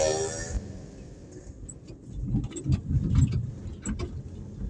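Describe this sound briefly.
A motor vehicle engine close by.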